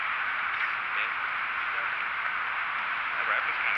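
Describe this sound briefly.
Steady outdoor background hiss with faint, distant voices now and then.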